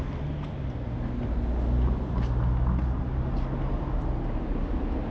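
A motor vehicle's engine running close by with a steady low hum, growing louder about one and a half seconds in, over street noise.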